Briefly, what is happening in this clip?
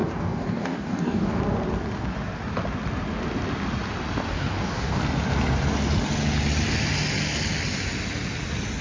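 A vehicle passes on a wet street.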